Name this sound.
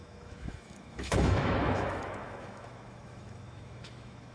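car door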